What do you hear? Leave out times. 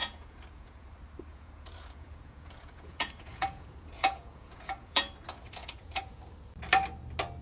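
Socket ratchet clicking in short, uneven runs as the nuts holding a steel hitch plate are tightened.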